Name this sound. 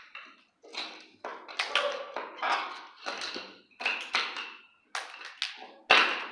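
knocking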